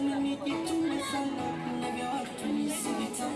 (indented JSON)
{
  "title": "AfricanTide, Igglehorst, Dortmund - Sounds of Solidarity...",
  "date": "2017-07-15 15:44:00",
  "latitude": "51.51",
  "longitude": "7.41",
  "altitude": "86",
  "timezone": "Europe/Berlin"
}